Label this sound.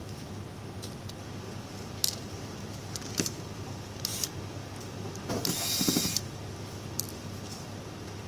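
electric screwdriver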